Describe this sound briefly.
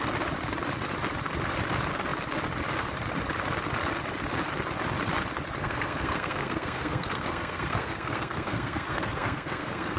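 Steady running noise of a moving vehicle, with no distinct events.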